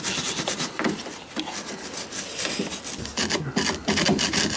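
A small hand tool scraping and scratching at a rusty brake caliper and pad bracket to clean off grime, in quick short strokes that get busier and louder after about three seconds.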